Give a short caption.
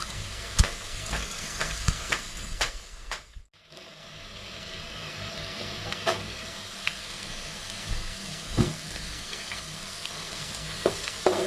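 Chopped onions and curry leaves sizzling as they fry in a metal pot, the onion tempering (phodni) for a chicken curry.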